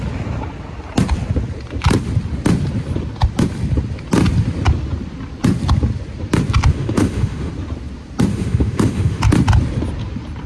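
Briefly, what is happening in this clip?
Aerial fireworks display.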